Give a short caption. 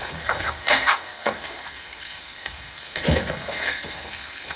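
A utensil stirring noodles and vegetables in a stainless steel pan on the stove, knocking and scraping against the pan at irregular moments over a steady sizzle from the hot pan.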